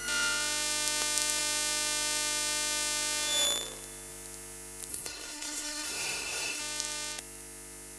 Kaliningrad, Russia, elctromagnetic traffic
scanning the street with electromagnetic antenna